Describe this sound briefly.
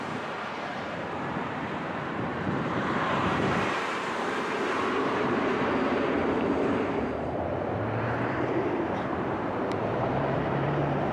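Boeing 737 jetliner on short final passing low overhead.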